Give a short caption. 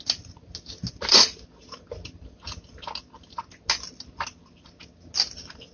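A person eating saucy ramen noodles close to the microphone: wet chewing and mouth smacks with scattered small clicks, and a few short slurps of noodles.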